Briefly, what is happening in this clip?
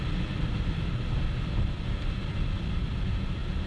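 Inside the cabin of a BMW 320i (E90) at high motorway speed: a steady, loud low rumble of road and wind noise with a faint even engine drone from its four-cylinder petrol engine.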